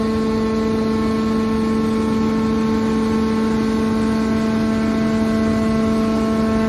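Hydraulic power unit of a scrap-metal baler, electric motor and pump, running steadily with a constant-pitched hum and whine while it drives the press-box lid down. It cuts in abruptly just after the start.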